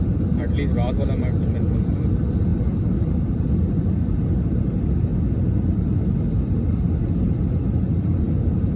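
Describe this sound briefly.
Airbus A320 cabin noise on final approach: a loud, steady, low roar of the engines and the air rushing past the airframe with the flaps extended, heard from inside the cabin.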